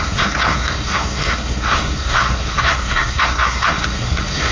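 Small metallic clicks and ticks, irregular at about two to four a second, from the washer and bolt being fastened on the crankshaft to secure a TAV30-clone torque converter's driver pulley.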